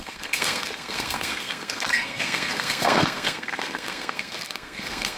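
Footsteps crunching and rustling through dry leaf litter and twigs on a steep jungle trail, an uneven run of crackles with one louder crunch a little past the middle.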